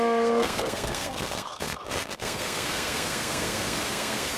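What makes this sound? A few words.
RC plane motor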